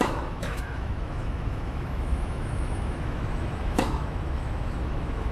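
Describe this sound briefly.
Sharp knock of a tennis ball struck by a racket on a serve, with a few more single ball knocks later.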